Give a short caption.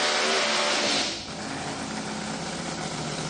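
Blown Hemi engine of a pro mod drag car at full throttle on a hub dyno, its pitch still climbing.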